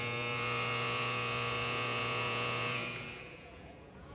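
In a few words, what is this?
buzzer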